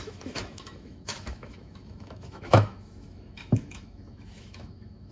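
Scattered light clicks and knocks of small objects being handled on a tabletop, the loudest about two and a half seconds in.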